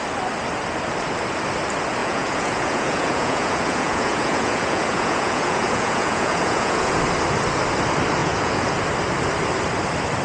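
Steady rush of fast-flowing water, a continuous even roar without breaks.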